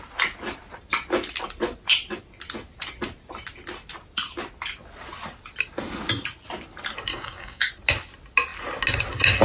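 A person chewing ramen noodles: a run of small, sharp, wet mouth clicks and smacks. About nine and a half seconds in there is a louder cluster of clicks as metal tongs clink and scrape in a glass dish of noodles.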